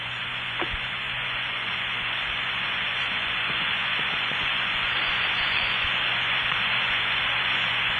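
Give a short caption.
Steady hiss and low hum of an open telephone line on an old call recording, slowly growing louder.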